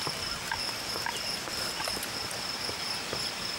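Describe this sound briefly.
Insect trilling steadily, high-pitched and pulsing, typical of a cricket, with a few short runs of quicker chirps. Scattered small clicks and splashes from a small dog wading in shallow water at a rocky shore.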